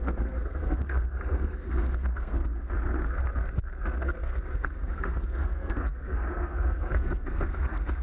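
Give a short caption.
Surfboard cutting through a breaking wave: water rushing and splashing along the board, with heavy wind buffeting on a board-mounted GoPro's microphone and many short crackles of spray.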